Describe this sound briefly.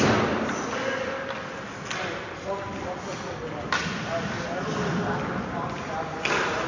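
Ice hockey goalie practice: repeated thuds and knocks from goalie pads, sticks and pucks against the ice, net and boards, mixed with voices.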